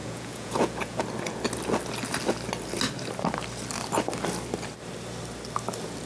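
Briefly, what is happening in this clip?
Close-miked chewing and biting of okonomiyaki (cabbage-and-pork pancake), with wet mouth sounds and irregular clicks of chopsticks cutting pieces off on the plate.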